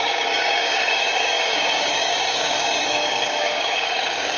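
CNC router spindle running steadily with a high whine as its small end mill cuts outlines into a plywood sheet.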